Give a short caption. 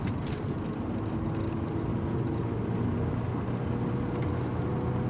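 Peugeot 306 GTi-6 heard from inside the cabin while driving: its 2.0-litre 16-valve inline-four runs with a steady low drone, under constant tyre and road noise.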